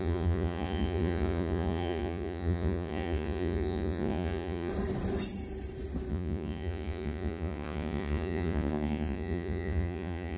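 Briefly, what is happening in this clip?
Freight train rolling past, a continuous rumble of steel wheels on rail.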